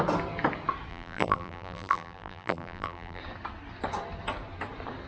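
Table tennis ball ticking off bats and an outdoor table tennis table in a rally, sharp pings at an uneven pace of about two a second.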